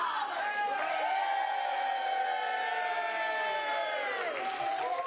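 A group of women shouting a cheer together: a long held whoop of many voices that falls away about four seconds in, then shorter rising-and-falling calls.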